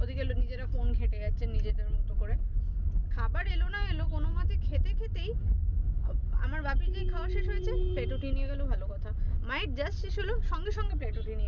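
A woman talking over the steady low rumble of a car cabin on the move.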